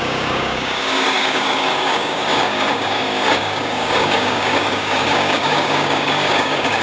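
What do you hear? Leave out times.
Cordless drill motor running steadily as it bores into corrugated metal roofing.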